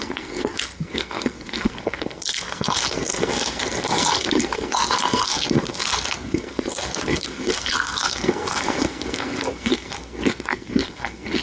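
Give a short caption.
A person chewing McDonald's french fries, with many sharp crunches coming in irregular clusters.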